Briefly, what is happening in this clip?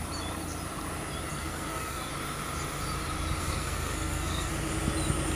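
Distant train approaching.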